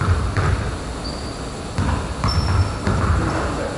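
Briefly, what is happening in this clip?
A basketball being dribbled.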